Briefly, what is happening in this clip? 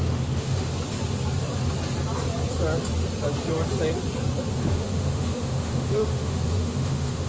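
Steak and vegetables sizzling on a teppanyaki hotplate, with occasional clicks and scrapes of a metal spatula on the griddle, over a steady low rumble.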